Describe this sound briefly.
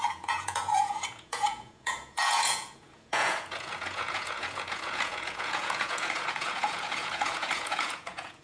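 Wire whisk beating a thin egg-and-milk batter in a bowl.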